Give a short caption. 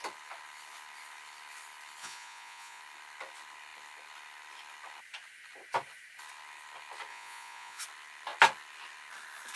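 Scattered knocks and clunks of wooden parts being handled, set down and fitted together while a table's legs and aprons are assembled. There are about a dozen sharp hits.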